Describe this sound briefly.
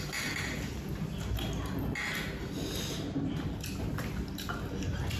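People eating by hand: chewing and mouth sounds, with scattered short clicks of fingers and food against plates.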